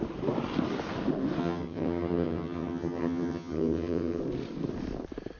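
Snowboard (Never Summer 157 Proto Ultra) edges scraping and hissing over snow on a steep descent, with wind buffeting the microphone. The rush swells and eases turn by turn and drops away briefly near the end.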